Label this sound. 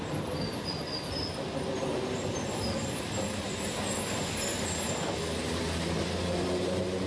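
tram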